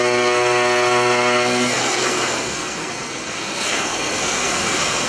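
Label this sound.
ship launch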